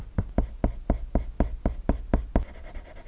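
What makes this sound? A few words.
colored pencil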